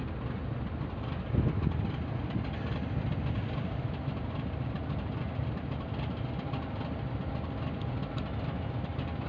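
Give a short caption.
Diesel-electric locomotive engine running with a steady low rumble as the locomotive moves slowly along the platform.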